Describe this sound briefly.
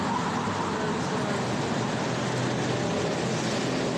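Road traffic on a wet street: motorcycle and car engines running in slow traffic, under a steady wash of noise.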